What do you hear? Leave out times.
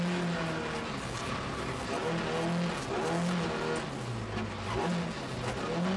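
Race car engine at high revs heard from inside the cabin, its pitch climbing and falling again and again as the driver lifts and shifts, with a few brief drops in revs and loudness.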